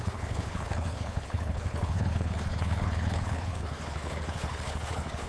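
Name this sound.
motorcycle engine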